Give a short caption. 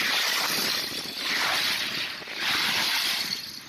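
Footsteps in boots crunching through rotten candle ice, each step shattering the sheet into loose needles of ice.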